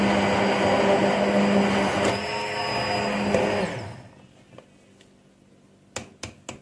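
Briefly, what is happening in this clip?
Immersion hand blender running in a steel pot, puréeing broccoli soup with milk.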